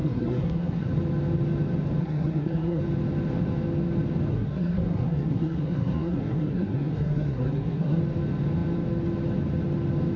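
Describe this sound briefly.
Cabin noise of a taxiing Airbus A320-214, its CFM56-5B engines at idle: a steady low drone with a few constant tones.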